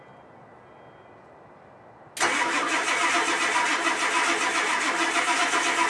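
About two seconds in, the Ford F-250's diesel is suddenly cranked over by its starter on a cold start attempt, a loud steady cranking with an even rhythmic pulse.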